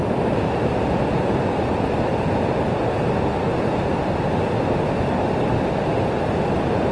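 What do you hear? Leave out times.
River rapids rushing steadily over stones, a loud, unbroken wash of whitewater.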